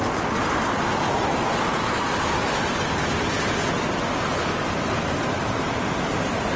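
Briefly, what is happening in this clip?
Double-stack intermodal freight cars rolling past: a steady rumble of steel wheels on rail, with faint steady high tones over it.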